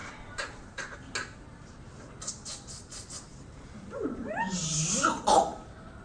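A performer's non-word vocal sounds: a few soft clicks and hisses, then about four seconds in a drawn-out cry that slides down and back up in pitch, animal-like.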